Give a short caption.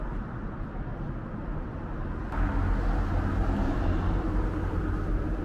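Street traffic noise, a steady low rumble of passing road vehicles.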